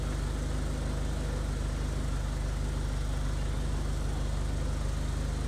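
Mitsubishi Eclipse GS-T's 2.0-litre turbocharged 16-valve four-cylinder engine idling steadily.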